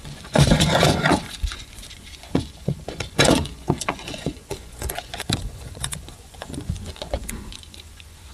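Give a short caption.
Hand-tool and hardware noise from fitting a replacement car seatbelt: a ratchet wrench on the belt's anchor bolts, metal clicks and jangling from the belt hardware, and knocks against the plastic interior trim, with a few dull thumps.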